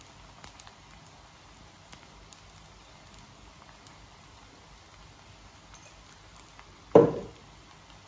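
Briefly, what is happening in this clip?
A spoon stirring fried rice in a wok, with faint scattered clicks and a low crackle.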